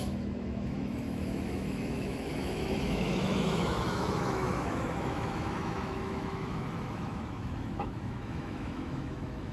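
City transit bus pulling away from the curb: its engine hums low, then swells as the bus accelerates through the turn around three seconds in, and fades as it drives off, over street traffic. Two brief hisses sound at the very start.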